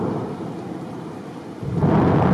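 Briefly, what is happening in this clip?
Steady rain hiss.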